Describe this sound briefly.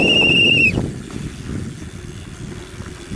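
Downhill mountain bike rattling and rolling fast over a rough dirt trail, with tyre, chain and frame clatter.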